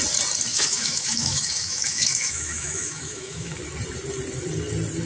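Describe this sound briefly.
Dough frying in shallow oil in a pan: a steady high hiss of sizzling.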